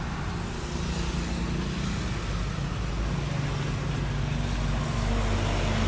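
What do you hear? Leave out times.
A motor vehicle engine passing close by.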